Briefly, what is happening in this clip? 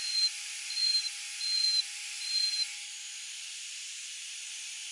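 Handheld rotary tool running with a steady high whine.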